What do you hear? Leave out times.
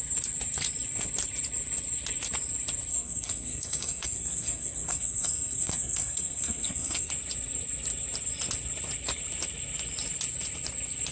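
A steady high-pitched insect drone over a low rumble.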